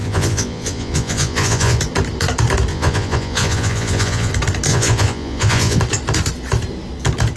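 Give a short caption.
Fast typing on a low-profile computer keyboard: dense runs of key clicks in uneven bursts.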